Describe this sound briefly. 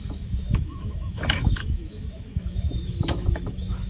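Outdoor ambience: a low rumble, a steady high-pitched hum, scattered short chirps and a few sharp knocks.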